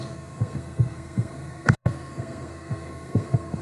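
Low-level steady electrical hum with a few short, soft low thumps spread through it. The sound cuts out for an instant about halfway, and a couple of quiet spoken words come just before that.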